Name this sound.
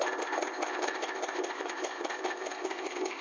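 hydraulic breaker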